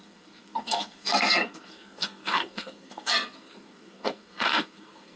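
Wire-mesh skimmer lifting crisp fried curry leaves out of a metal frying pan: a few scattered light clinks and rustles as the skimmer touches the pan and the leaves shift in it, the loudest about three-quarters of the way through.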